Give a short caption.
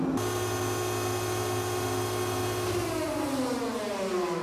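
Bulk carrier's deck crane machinery running with a steady whine.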